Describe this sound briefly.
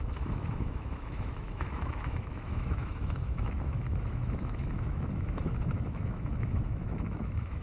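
Wind buffeting the action camera's microphone as a downhill mountain bike descends fast on a gravel forest track, with tyres crunching over gravel and the bike rattling over bumps.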